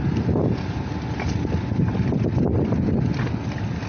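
Wind buffeting the microphone: a low, uneven rumble that swells and dips.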